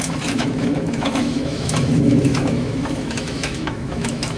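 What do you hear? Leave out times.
Manual wheelchair rolling slowly over brick pavers: a low, uneven rumble that swells and fades.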